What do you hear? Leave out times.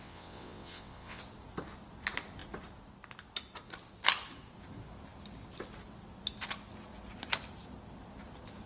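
Scissors snipping through a thin crepe on parchment paper, cutting it into wedges: a string of short, sharp, irregular snips and clicks, a few drawn out into brief rasping cuts.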